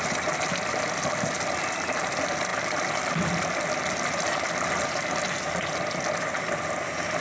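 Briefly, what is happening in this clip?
Thick tomato and minced-meat sauce simmering in a pot with a steady sizzle, while a wooden spoon stirs it and knocks sharply against the pot a few times.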